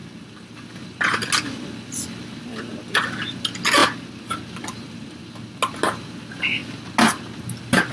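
Scattered light clicks and rustles of small cardboard medication boxes and packaged injection supplies being handled and sorted by hand.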